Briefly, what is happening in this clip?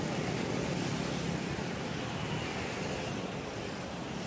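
Road traffic noise from a stream of motor scooters passing on the road.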